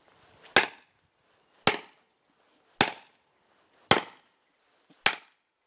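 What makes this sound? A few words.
sledgehammer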